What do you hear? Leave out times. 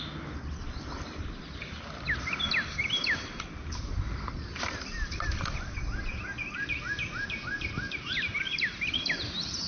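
A songbird singing outdoors: runs of quick, evenly repeated chirping notes, in two spells, over a steady low outdoor rumble.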